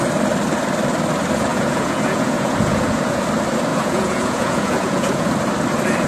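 Steady background noise, an even hiss and rumble with no distinct events.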